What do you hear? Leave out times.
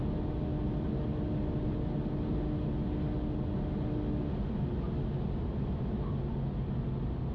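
Cabin sound of a 9ff-tuned Porsche 911 (991.2) Turbo S at high speed: the twin-turbo flat-six drones under heavy road and wind noise.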